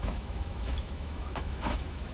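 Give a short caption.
Water dripping: a few sharp drips at irregular intervals.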